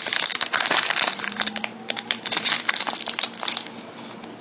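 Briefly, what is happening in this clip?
Foil wrapper of a trading-card pack crinkling and tearing as it is opened, among rustles of cards being handled.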